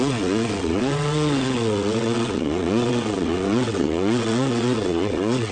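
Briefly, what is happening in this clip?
Dirt bike engine revving up and down over and over.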